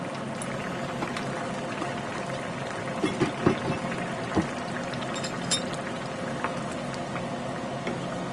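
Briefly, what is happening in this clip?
Tomato sauce simmering and bubbling around pork spare ribs in a frying pan, stirred with a wooden spoon.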